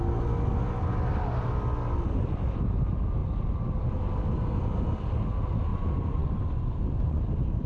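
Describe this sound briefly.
Yamaha Smax 155 scooter's single-cylinder engine under way, with wind rushing over the microphone.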